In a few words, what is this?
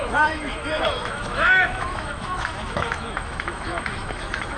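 voices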